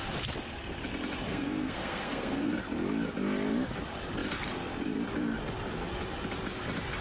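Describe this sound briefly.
Engine of a 2022 Husqvarna TE250i, a fuel-injected single-cylinder two-stroke dirt bike, revving up and down as the bike is ridden along a trail.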